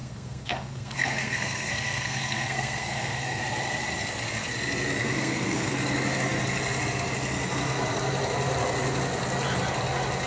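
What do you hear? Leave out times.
Small electric motor and gears of an HO scale switcher locomotive whining steadily as it runs on a 9-volt battery over newly laid track, with wheel noise on the rails.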